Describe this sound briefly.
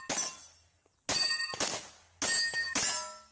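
Strings of gunshots in a practical shooting stage.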